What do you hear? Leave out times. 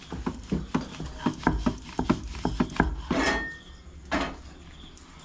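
Rolling pin knocking and clacking on a round rolling board as roti dough is rolled out.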